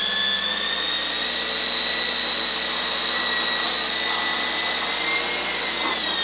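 Small electric coaxial RC helicopter's motors and rotors running at near-hover throttle while it scoots forward: a steady high whine that climbs in pitch over the first second, holds, then drops and dies away near the end.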